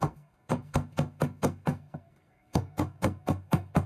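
A mallet tapping a large porcelain paving tile down to bed it level. The sharp knocks come at about four a second in quick runs, with two short pauses.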